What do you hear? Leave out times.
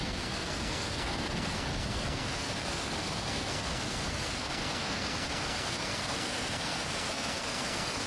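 Loud, steady rush of falling water from a large waterfall and white water pouring between boulders, with no let-up.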